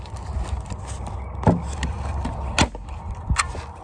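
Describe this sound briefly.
Manual hand-held staple gun firing staples to fasten a plastic tarp, about eight sharp snaps at irregular intervals.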